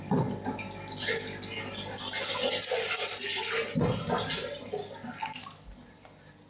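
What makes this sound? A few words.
water splashing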